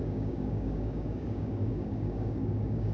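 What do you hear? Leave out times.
Steady cabin drone of a Dash 8-100 twin turboprop: a constant engine and propeller hum with a low, even tone, unchanging throughout.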